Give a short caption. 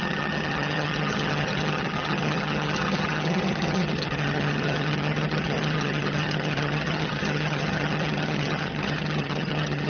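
Sport motorcycle engine running steadily under way, heard from the bike itself over a steady rush of wind and wet-road noise.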